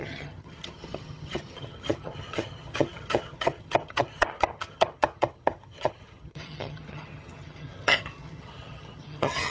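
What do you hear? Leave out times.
Kitchen cleaver chopping on a wooden cutting board.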